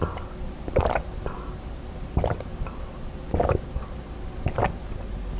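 A person gulping a drink, swallow after swallow, about one a second, heard close up.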